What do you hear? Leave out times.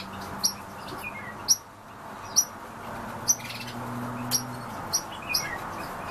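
Small cage birds in an aviary chirping: many short, sharp, high calls, one after another, over a low steady background hum.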